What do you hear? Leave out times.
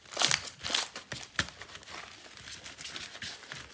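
Hands tearing up, squeezing and kneading a thick slab of slime, giving a dense, irregular run of small crackles and clicks.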